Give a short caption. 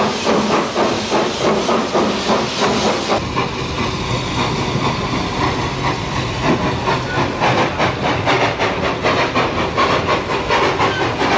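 Baldwin compound cog-railway steam locomotive working.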